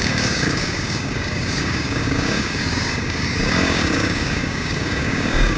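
Several enduro dirt bike engines running and revving close by, including the nearest one, a Honda CRF450 single-cylinder four-stroke. There is a low thump shortly before the end.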